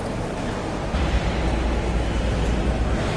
Hbf Bremen - main station, hall ambience
Bremen main stattion, great hall ambience on a Sunday evening
(Sony PCM D50, DPA4060)
Bremen, Germany, September 2014